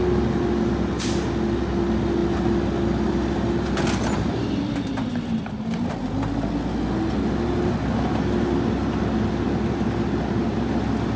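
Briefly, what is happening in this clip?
Mack LE garbage truck's diesel engine idling, with several loud clanks and bangs as bulk items are dropped into the McNeilus rear loader's steel hopper.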